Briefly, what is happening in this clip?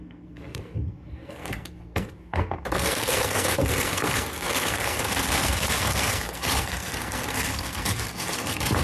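Shoe packaging being unwrapped and handled, crinkling and rustling.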